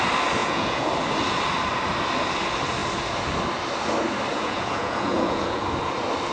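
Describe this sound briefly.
Snowdon Mountain Railway rack locomotive working, a steady mechanical drone that slowly fades.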